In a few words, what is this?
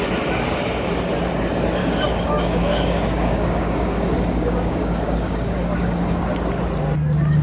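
fountain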